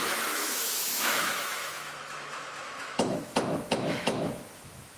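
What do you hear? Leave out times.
Airless paint sprayer hissing as it sprays through a wand on a long extension.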